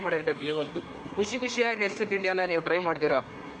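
A man speaking in two stretches, with a short pause about a second in, over low background noise.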